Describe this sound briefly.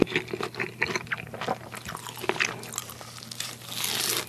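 Close-miked crunching and chewing of a BHC Bburing hot dog, a fried, coated hot dog with melted cheese inside.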